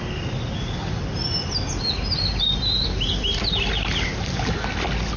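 Birds chirping, a quick run of short calls in the middle, over a steady low background rumble.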